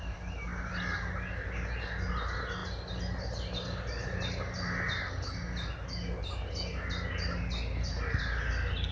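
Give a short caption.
Crows cawing repeatedly.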